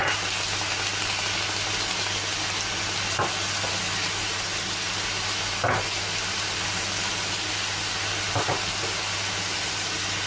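Diced chicken with onion and garlic sizzling in oil in a frying pan, a steady hiss, with four short knocks spread through it as spices go in.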